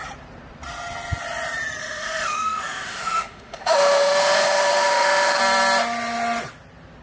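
Battery-powered handheld strapping tool on plastic strap: its motor whines for a couple of seconds as it tensions the strap, the pitch sagging under load, then after a short pause a louder steady buzz for about three seconds as it friction-welds the strap seal, cutting off sharply about six and a half seconds in.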